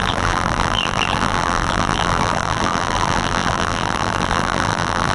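Steady outdoor noise with wind rumbling on the microphone, and a few short, high bird chirps about half a second in and again near the end.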